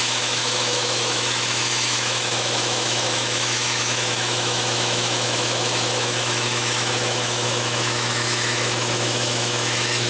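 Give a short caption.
Belt grinder running with a steady motor hum and belt hiss, a steel knife blade held in a bevel jig pressed against the belt at times to grind its bevels.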